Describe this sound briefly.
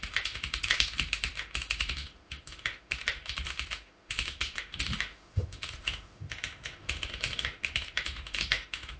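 Fast touch-typing on a Monsgeek M1 aluminium-cased mechanical keyboard with no foam inside, stock Gateron Pro Yellow linear switches, lubed stabilisers and GMK keycaps.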